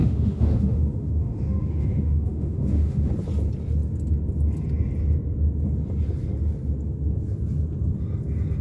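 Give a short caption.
Steady low rumble of a car driving slowly on a paved road, heard inside the cabin: engine and tyre noise.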